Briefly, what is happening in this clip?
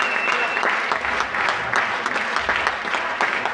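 Audience applauding, many hands clapping.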